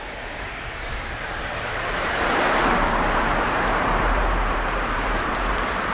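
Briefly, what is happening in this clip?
A motor vehicle passing on a wet road: a rising and fading rush of tyre hiss and low engine rumble, loudest mid-way.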